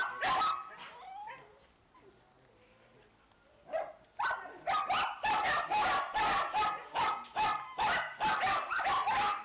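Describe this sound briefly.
Many kennelled dogs barking at once, a loud, dense and continuous chorus.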